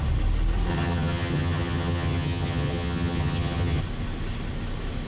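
Interior of a LiAZ 5292.22 city bus on the move: a low engine and road rumble swells for about two seconds, then drops suddenly about two seconds in, leaving a steadier, quieter drone and hiss.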